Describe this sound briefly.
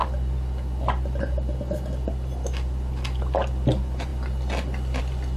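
A person drinking water from a glass close to the microphone: quiet swallows and small wet mouth clicks.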